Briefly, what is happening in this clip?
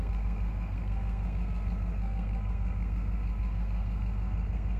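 EMD GL18B locomotive's eight-cylinder 645 diesel engine running steadily and loudly.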